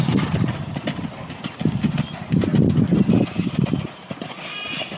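Hoofbeats of a black stallion being ridden on sand, dull thuds that are loudest at the start as he passes close and fainter as he moves away along the far rail.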